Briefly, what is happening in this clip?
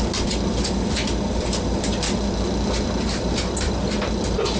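Pileated woodpecker pecking and picking at rotting wood.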